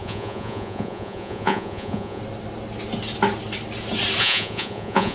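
A few light knocks spaced well apart, with one louder scraping rustle about four seconds in, over a steady low hum.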